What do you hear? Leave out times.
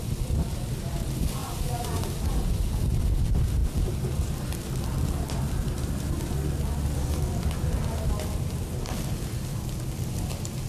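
Thick Matsusaka wagyu steak sizzling on a wire grill over charcoal, a steady hiss with scattered crackles and pops.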